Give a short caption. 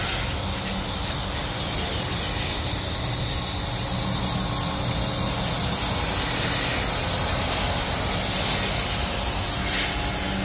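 Pressure washer spraying water onto a house's eave and siding: a steady hiss of the jet over the even hum of the machine's motor and pump.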